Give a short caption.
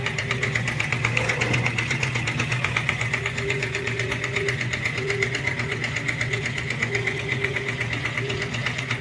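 Homemade candle-heated Stirling engine running: its wire crankshaft and linkages clatter in a fast, even ticking rhythm as the flywheel spins.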